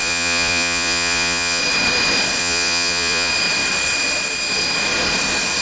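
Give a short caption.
SNCF 141R steam locomotive standing with steam hissing steadily and loudly from around its running gear.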